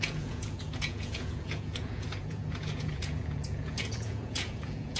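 Shopping cart pushed along a tiled supermarket aisle: light, irregular clicking and rattling, about four clicks a second, over a steady low hum.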